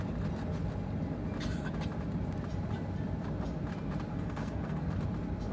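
Cabin noise of a jet airliner on its take-off roll: a steady, heavy rumble of the engines at take-off power and the wheels running over the runway, with scattered small knocks from the pavement joints.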